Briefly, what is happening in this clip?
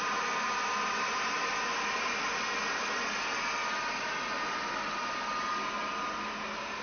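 Glatt Uniglatt laboratory fluid-bed dryer running: its blower gives a steady, loud rush of air with a thin steady whine.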